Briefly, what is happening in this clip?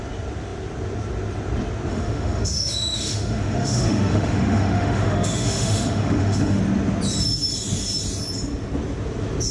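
A train of empty passenger coaches hauled by a WAP-4 electric locomotive running close past on the adjacent track. The wheels rumble steadily on the rails with repeated high-pitched wheel squeals.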